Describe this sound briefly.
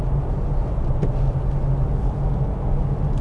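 Cabin noise of a Mitsubishi L200 pickup at a steady cruise: the 2.5 DI-D four-cylinder turbodiesel's low drone mixed with tyre and road noise, heard from inside the cab.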